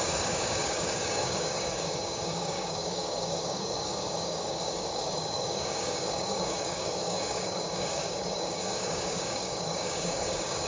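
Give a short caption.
Steady hiss of steam escaping from leaks on an Aster BR 96 live-steam model locomotive standing still under steam.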